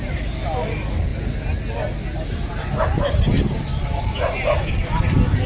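Wind buffeting the microphone over outdoor crowd chatter, with a dog barking a few times in the second half.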